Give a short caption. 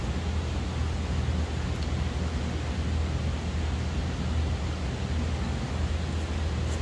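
Steady low hum and hiss of room noise, with a few faint ticks.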